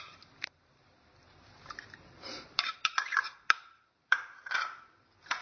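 Spoon knocking and scraping against a bowl as a paste is spooned onto sliced raw bananas: scattered separate clinks, with a busier run of knocks and scrapes about halfway through.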